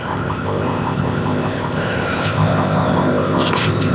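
Fast yelping siren, a rising sweep repeated about five times a second, fading out about two seconds in, over a steady low rumble.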